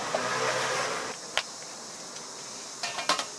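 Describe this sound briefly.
Knife chopping on a cutting board while fruit is cut.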